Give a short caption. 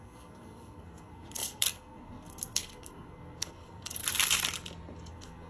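Dry green coffee beans pouring and rattling into the plastic hopper of a RoastRite RM-800 moisture and density meter.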